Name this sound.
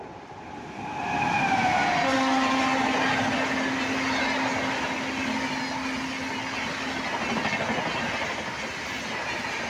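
train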